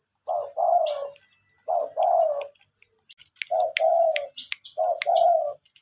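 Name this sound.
dove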